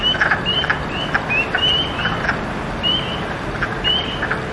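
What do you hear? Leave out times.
Frogs calling from a vernal pool.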